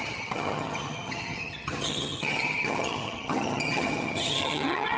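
Badminton rally: rackets hitting the shuttlecock back and forth, sharp hits about half a second apart, with short squeaks of shoes on the court floor. Near the end a voice shouts with a rising, then falling pitch.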